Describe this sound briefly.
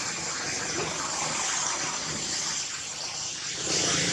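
Steady outdoor background noise with a thin high constant tone above it.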